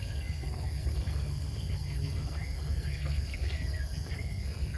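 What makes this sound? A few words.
duckling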